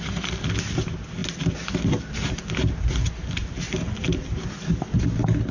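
Footsteps climbing stairs: an uneven series of steps and knocks, about one or two a second, over a low rumble.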